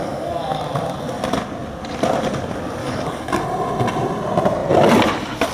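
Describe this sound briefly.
Skateboard ollie over rocks on concrete.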